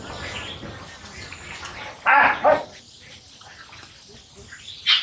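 Two short animal calls close together about halfway through, with faint bird chirping.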